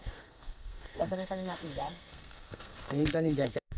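People's voices talking in two short stretches, over a faint steady hiss. The sound drops out for a moment just before the end.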